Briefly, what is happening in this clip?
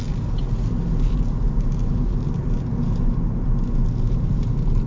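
In-cabin sound of a 2023 Opel Corsa-e electric hatchback driving at low city speed: a steady low road and tyre rumble, with a faint electric-motor whine that glides up and down in pitch as the car speeds up and slows.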